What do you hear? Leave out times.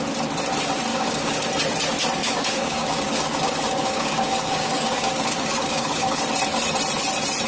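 Metal lathe running steadily, its spindle turning a cast centrifugal pump part in the chuck, with a fast, even mechanical ticking over the running noise.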